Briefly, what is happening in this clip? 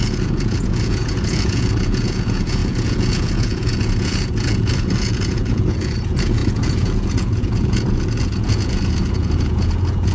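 Cessna 182's engine and propeller droning in the cabin on final approach.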